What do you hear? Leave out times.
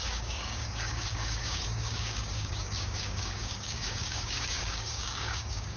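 Garden hose pistol-grip nozzle spraying a fine jet of water over a gutted white bass on a cutting board, a steady hiss with water spattering.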